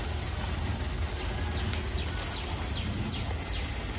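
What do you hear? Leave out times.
Steady high-pitched drone of insects.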